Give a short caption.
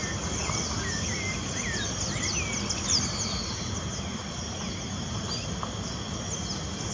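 Outdoor ambience of many small birds chirping and calling over a steady, high insect drone.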